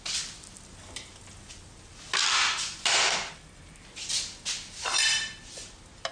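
Frying pan and crockery being handled as food is served: a few scraping strokes of a spatula in the pan, then short clinks of plates near the end.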